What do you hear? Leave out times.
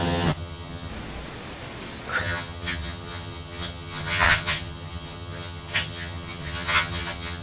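A dog dreaming on its back, its legs paddling against a wall.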